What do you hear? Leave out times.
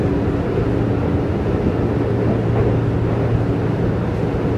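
Berlin U-Bahn train running, heard from inside the passenger car.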